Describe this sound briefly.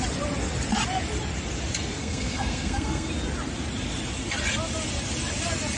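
Steel ladles knocking against large aluminium cooking pots and steel plates while rice and kadhi are served.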